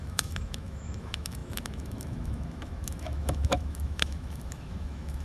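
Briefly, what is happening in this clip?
Wood fire crackling in a fire pit: scattered sharp pops and snaps.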